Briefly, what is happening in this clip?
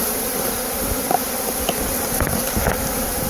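Honeybees buzzing steadily around an open hive, with scattered short sharp clicks and knocks as a metal hive tool prises the wooden frames apart.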